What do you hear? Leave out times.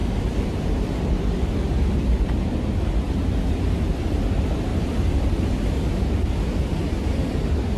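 Steady rush of white water from a creek and its waterfall in a gorge, with a deep rumble under the hiss.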